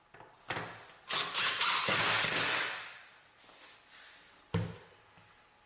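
A cordless driver runs a screw down into the plastic Kreg K5 jig in a short, loud, uneven burst about a second in. It is snugged rather than tightened hard, so as not to crack the plastic. Knocks of handling come before it, and a dull thud comes about four seconds in as the driver is set down on the bench.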